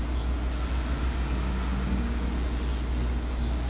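Steady low electrical hum with constant hiss from an open microphone input, with no one speaking. A brief tick comes near the end.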